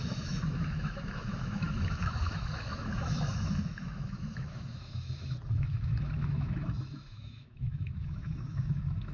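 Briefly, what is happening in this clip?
Scuba diver breathing through a regulator underwater.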